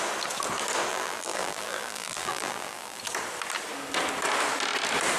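Irregular light clicks and taps, many in quick, uneven succession, over a quiet room background.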